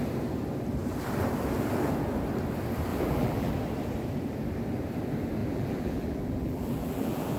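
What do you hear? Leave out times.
Small surf breaking and washing up a sand beach.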